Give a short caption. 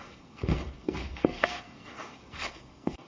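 Wooden spoon stirring flour in a stoneware mixing bowl: soft scrapes and repeated knocks of wood against the glazed bowl.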